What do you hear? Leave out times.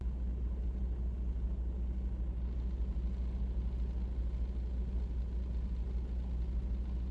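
Semi truck's diesel engine idling: a steady low rumble that does not change.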